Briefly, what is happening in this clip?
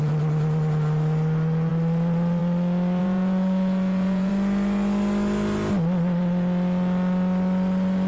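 Formula 4 single-seater's engine pulling hard through the gears: the pitch climbs steadily and drops sharply at each upshift.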